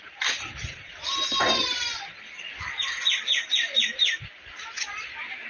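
A sharp click near the start, then wild birds calling: one drawn-out call about one and a half seconds in, and a quick run of six high chirps, about five a second, around three to four seconds in.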